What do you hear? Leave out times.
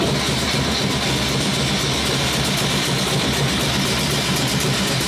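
Loud, fast drumming with a dense, unbroken beat.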